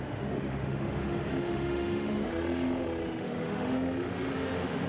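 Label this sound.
race car engine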